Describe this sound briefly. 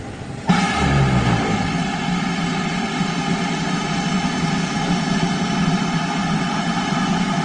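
Great Western tank locomotive 5199 at the platform: a steady, loud, pitched drone from the engine.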